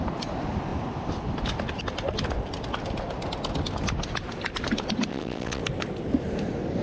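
Wind on the microphone and surf washing against jetty rocks, with a quick run of light clicks and taps from about one and a half seconds in until near the end.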